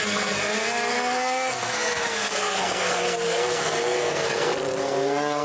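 Several racing modified lawn mower engines running hard together, their pitch rising and falling as the mowers throttle on and off around the track.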